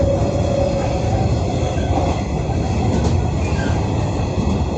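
Hanshin 9300 series electric train running along the line, heard from inside the leading car: a steady rumble of wheels on rail, with a faint whine in the first second.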